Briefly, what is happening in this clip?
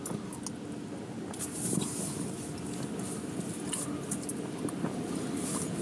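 Muffled hum and rumble of car wash tunnel machinery heard from inside a car's cabin, with faint crackling patter.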